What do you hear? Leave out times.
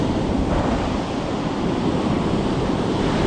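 Ocean surf breaking and washing up a sandy beach, swelling and easing as each wave comes in, with wind buffeting the microphone.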